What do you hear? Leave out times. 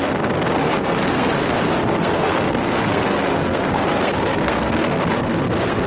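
Loud, steady rush of wind on the microphone of a camera riding on a car at freeway speed, with road and engine noise mixed in.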